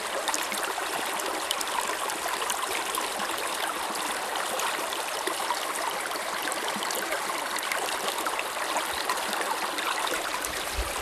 slow water
slow flowing water recording with Zoom H4n